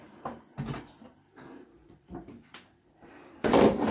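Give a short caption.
Plastic basin being handled close to the microphone: a few light knocks and bumps.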